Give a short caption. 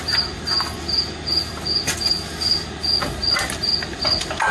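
Cordless impact driver running in about six short bursts, loosening the bolts of a pickup's front driveshaft, with a few metallic clicks of bolts and tools between them. Crickets chirp steadily in the background.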